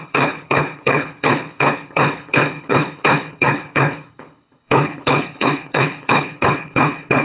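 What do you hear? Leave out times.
Paintless-dent-repair knockdown punch struck with a small hammer against a car's sheet-metal trunk lid.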